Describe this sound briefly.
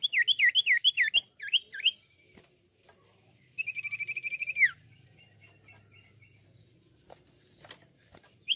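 Common iora (cipoh) singing.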